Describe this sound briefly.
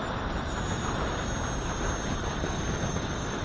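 Small model gas turbines (Jets Munt 160s) running, heard close from onboard: a high turbine whine over a steady rush of exhaust and air noise.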